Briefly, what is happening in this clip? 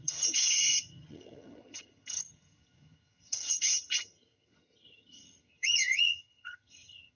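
Orange-headed thrush (anis merah) singing.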